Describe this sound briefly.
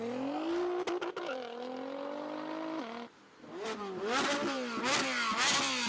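Several high-performance car engines, one after another, revving and accelerating hard, the pitch climbing and dropping with each rev.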